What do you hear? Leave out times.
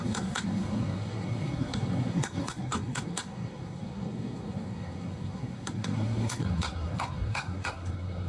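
Sharp metallic hammer blows on a steel truck brake shoe, coming in quick clusters of three to six strikes with pauses between, as the old riveted lining is knocked off.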